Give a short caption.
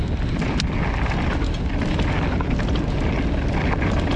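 Wind rumbling on the microphone of a chest-mounted action camera, with tyres rolling over a dry dirt singletrack and frequent small clicks and rattles from an electric mountain bike riding over it.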